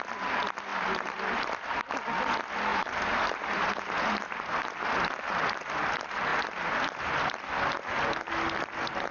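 Arena crowd applauding, the clapping falling into a steady rhythm of about two to three claps a second.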